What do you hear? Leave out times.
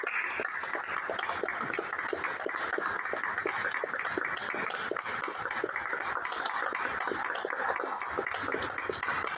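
Indistinct chatter of several voices at once, with many short, sharp clicks scattered through it.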